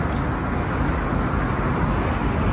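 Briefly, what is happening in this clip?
Steady rushing of the Sochi River running high and fast, swollen after a night of heavy rain, mixed with the hum of road traffic.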